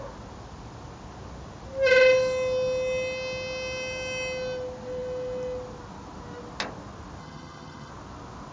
Different perspectives IV - Torre D'Arese, Italy - life in the village - IV A closing perspective
Gate of the cemetery slowly opened and closed by me. Nobody. no animals. none of all the previous perspectives.